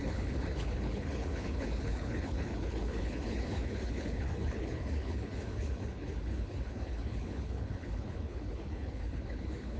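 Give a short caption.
Freight cars of a Union Pacific manifest train rolling past: a steady, loud rumble of steel wheels on the rails with no breaks.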